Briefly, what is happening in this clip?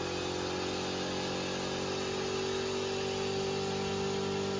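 Chevrolet S10 pickup's engine held at high revs through a tyre-smoking burnout.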